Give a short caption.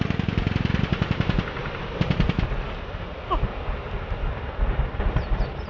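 AH-64 Apache attack helicopter running.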